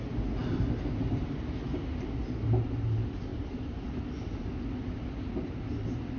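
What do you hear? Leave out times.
Siemens Nexas electric suburban train heard from inside the carriage while running between stations: a steady low rumble of wheels on rail with a constant hum. A few brief sharp clicks come late on.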